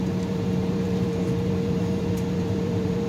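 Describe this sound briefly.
Cabin noise inside an Embraer E-175 taxiing on the ground: the steady hum of its GE CF34 turbofan engines at idle, with cabin air conditioning, holding a low drone and a couple of steady tones.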